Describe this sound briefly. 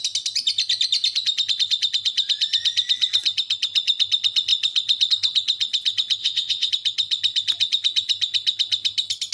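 Lovebird ngekek: one long, almost unbroken chatter of very rapid high notes.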